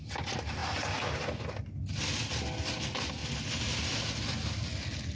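Plastic food packaging being handled: rustling and crinkling with scattered sharp clicks.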